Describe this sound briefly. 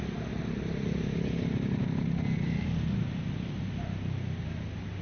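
Steady rushing of a flood-swollen river. A motor vehicle passes close by.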